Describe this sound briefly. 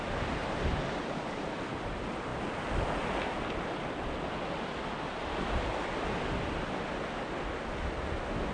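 Sea surf washing and breaking against the rocks below, with wind buffeting the microphone.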